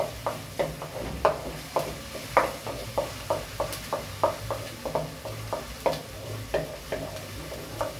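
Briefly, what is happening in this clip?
Chopped onion sizzling as it is sautéed in butter and olive oil in an aluminium saucepan, softening until it wilts.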